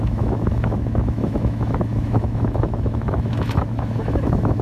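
Snowmobile engine running steadily while towing a loaded cargo sled, with wind noise on the microphone and frequent rattles and knocks from the sled.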